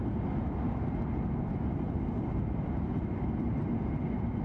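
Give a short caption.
Cabin noise inside an E7 series Shinkansen running at high speed: a loud, steady rumble with a faint, steady high tone above it.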